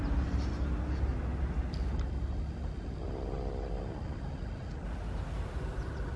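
Steady low rumble with a hiss of wind and road noise, as from a moving vehicle.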